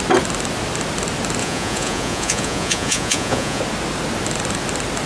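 Small, sharp plastic clicks and taps from a blush compact and makeup brush being handled: one click just after the start, then a quick run of four lighter taps about two seconds in.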